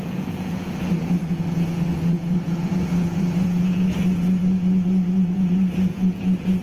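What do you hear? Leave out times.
Bohdan A201.10 city bus engine heard from inside the passenger cabin as the bus pulls away.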